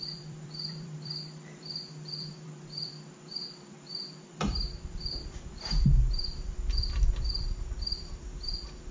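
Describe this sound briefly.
A cricket chirping.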